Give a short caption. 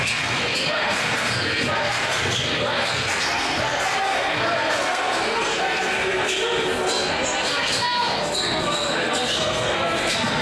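A basketball dribbled on a hardwood gym floor during play, under steady crowd chatter and shouting voices, all echoing in a large gymnasium.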